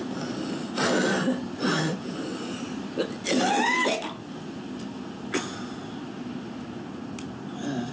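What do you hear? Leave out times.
A woman's smoker's cough.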